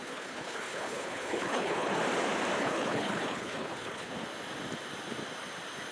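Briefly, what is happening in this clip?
Surf from a typhoon swell breaking, a steady rush of white water.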